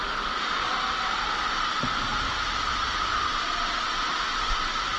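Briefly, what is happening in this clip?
Underground waterfall pouring down a mine shaft: a steady, even rush of falling water and spray.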